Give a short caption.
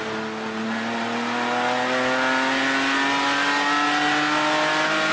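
BMW E36 M3 race car's straight-six engine at full racing effort, heard inside the cabin.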